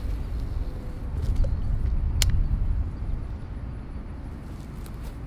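Handling of a baitcasting fishing rod and reel over a steady low rumble, with one sharp click about two and a half seconds in.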